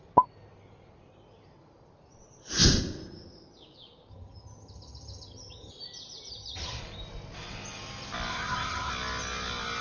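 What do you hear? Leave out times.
Birds chirp faintly, with a few sharp clicks and two louder swishes.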